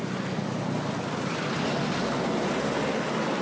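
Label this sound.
ambient noise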